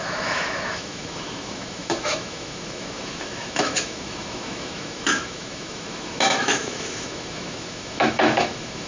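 A utensil knocking and scraping against the rim and sides of a large stew pot while the stew is skimmed: a handful of light clinks a second or two apart, the last two near the end the loudest.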